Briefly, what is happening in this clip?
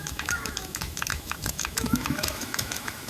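Lock pick and tension tool working the pins inside an American 1100 series padlock: rapid, irregular small metallic clicks and scratches.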